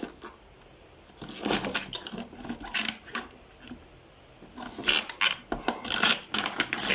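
Handfuls of thin green peppers being pushed down into a glass jar: stems and skins rustling and rubbing against each other and the glass, with small knocks. It comes in two spells, a quieter stretch between them.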